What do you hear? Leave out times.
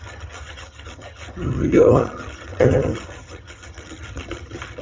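Shaving brush with a Declaration Grooming B5 knot, scrubbing lather over a bearded face: a faint, scratchy rubbing made of many small strokes.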